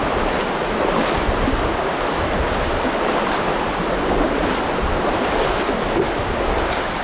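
Virgin River water rushing steadily over rocks in a shallow rapid, an even rush of noise. One brief click about six seconds in.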